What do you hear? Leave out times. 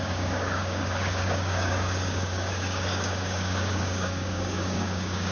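Diesel engine of a 1998 Hyundai Robex 290LC-3 long-reach excavator running steadily with a low, even drone.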